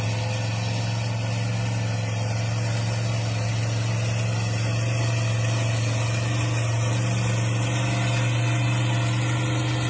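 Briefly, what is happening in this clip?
Linn half-track tractor's engine running steadily as it hauls a train of freight sleighs past.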